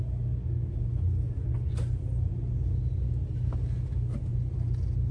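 Steady low background rumble, with one sharp click about two seconds in and a couple of fainter knocks later.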